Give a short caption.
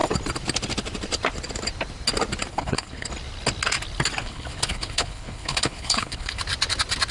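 Small metal parts and hand tools handled on a workbench.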